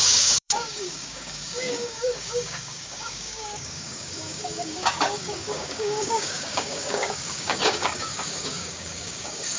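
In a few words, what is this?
frying food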